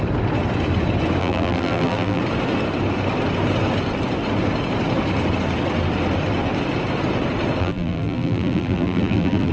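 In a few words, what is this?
roller coaster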